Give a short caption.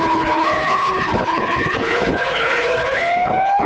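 Several outdoor warning sirens wailing across a city at once, their tones at different pitches overlapping and slowly rising and falling.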